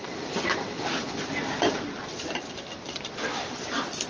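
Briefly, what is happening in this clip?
Scattered sharp snaps and crackles of dry grass and twigs being handled over smouldering dung-and-grass tinder as a small friction-lit fire catches.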